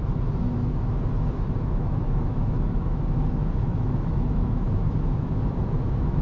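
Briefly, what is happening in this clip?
Cabin noise inside an Opel Corsa-e electric car accelerating on a motorway.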